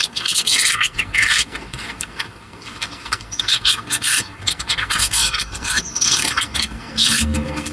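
Felt-tip marker scratching across a porous white block in short irregular strokes as it traces around a knife blank.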